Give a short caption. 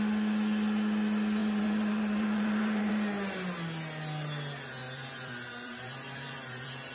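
Small bench grinder running with a steady electric-motor hum.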